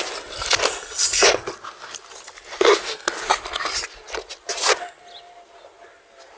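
Irregular crunching and rustling from footsteps on sandy soil and the phone being handled, with a few sharp clicks, dying away about five seconds in.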